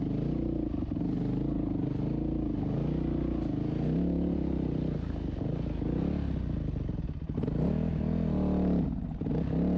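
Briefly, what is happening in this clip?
A motor vehicle engine running steadily.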